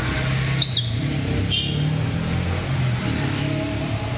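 Nissan Grand Livina's engine running through its stock exhaust, a steady low drone that rises and falls slightly in pitch. Two brief high chirps are heard about a second in and again shortly after.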